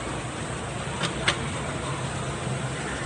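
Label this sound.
metal tapping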